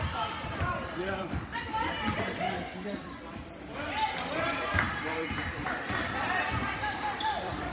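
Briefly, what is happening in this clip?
A basketball dribbling and bouncing on a hardwood gym floor, with spectators' chatter and players' calls echoing in a large gym.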